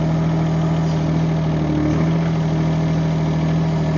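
Mini excavator's diesel engine running steadily at a constant speed, heard from the operator's seat, while the hydraulic arm works a ripper tine into the soil.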